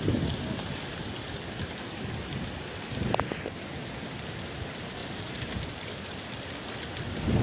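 Strong storm wind driving sand and debris across open ground with a steady hiss, gusting hard against the microphone with a loud low rumble near the end.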